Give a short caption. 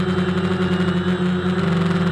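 DJI Phantom FC40 quadcopter's four motors and propellers whirring steadily in flight, as picked up by its own onboard camera.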